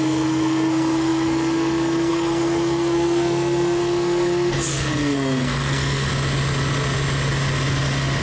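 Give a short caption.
Car engine under full throttle on a chassis dyno.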